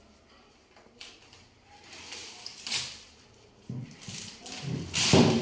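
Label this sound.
plastic wrap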